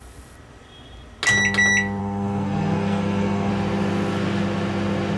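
Black Beauty microwave oven started: a short high beep with a couple of clicks about one and a half seconds in, then the oven running with a steady hum as it dry-roasts sesame seeds.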